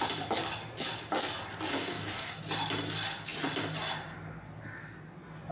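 Split roasted gram dal (futane dal) being dry-roasted and stirred with a wooden spatula in a dry nonstick kadhai: quick rattling, scraping strokes of the grains across the pan, which stop about four seconds in. A low steady hum runs underneath.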